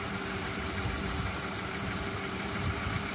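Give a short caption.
A motor running steadily, giving a constant low hum with a held tone.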